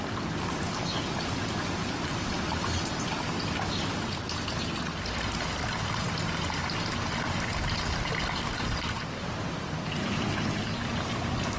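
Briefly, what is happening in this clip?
Steady trickling and pouring water, as from a small garden pond.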